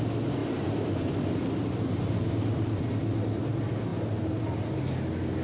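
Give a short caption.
A train running with a steady low rumble as it arrives.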